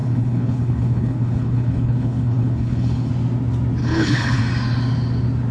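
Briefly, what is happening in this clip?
A steady low hum throughout.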